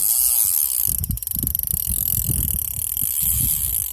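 Fishing reel's mechanism clicking in a quick ratcheting run as the line is worked, with dull handling knocks close to the phone mic.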